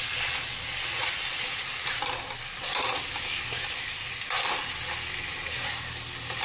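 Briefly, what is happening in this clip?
Raw chicken pieces and spiced onions sizzling in a hot oiled pan while being stirred.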